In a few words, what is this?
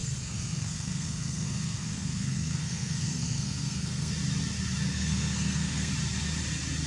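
engine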